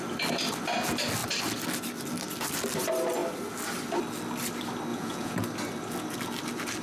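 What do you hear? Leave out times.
Kitchen utensils and dishes knocking and clinking: scattered irregular taps and clunks over a steady background hum.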